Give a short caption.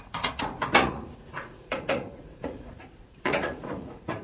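Metal clicks, knocks and scraping as a furnace blower motor with its belt pulley is handled and fitted back into its mount in the sheet-metal cabinet.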